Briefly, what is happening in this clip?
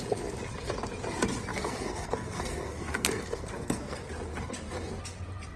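Metal ladle stirring and scraping through simmering nihari stew in an open aluminium pressure cooker, with a few sharp clinks of the ladle against the pot over the bubbling.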